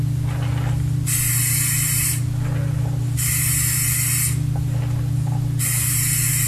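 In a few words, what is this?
spray can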